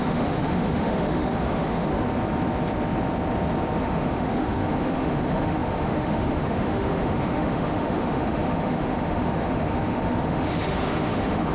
S-Bahn Berlin - Train arrives at station, waits, departs, perspective from the street below
S-Bahn train arrives at station (built on an elevated train track), waits and departs prespective from the street below.
announcement, arrival, arrive, arriving, Berlin, depart, departing, departure, platform, rail, railway, railway-station, S-Bahn, train, trains, train-station